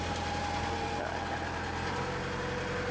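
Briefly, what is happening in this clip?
Narrowboat's diesel engine running at a steady low cruising speed, a continuous low drone with a steady hum over it.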